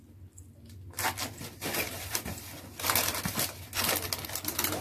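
Cellophane wrapping crinkling and a cardboard gift box being handled and opened: rustling and crackling of packaging that starts about a second in.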